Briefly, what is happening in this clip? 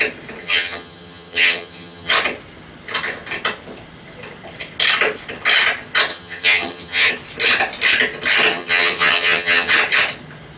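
Hand tap in a T-handle tap wrench, being worked by hand to cut threads into 3/4-inch aluminum plate.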